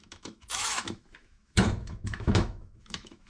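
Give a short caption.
Handling noise of a GFCI receptacle being wired into a metal wall box.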